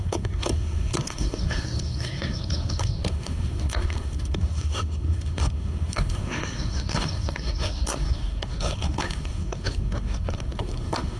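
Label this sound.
knife carving wood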